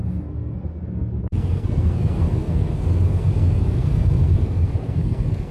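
Steady low drone of a harbour ferry's engine. About a second in, the sound cuts abruptly to a louder, rougher rush of wind buffeting the microphone over the ferry's engine rumble and the water.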